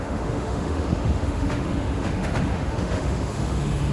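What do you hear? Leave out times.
Bus engine running with a steady low rumble.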